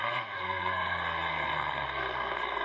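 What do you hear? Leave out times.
Motocross bike's engine heard close up from the bike itself, revving up and dropping back again and again as the throttle opens and closes through the turns of a dirt track.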